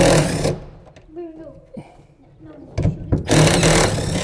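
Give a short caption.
Cordless drill running in two bursts as it backs out the screws holding a fuel cell's top plate.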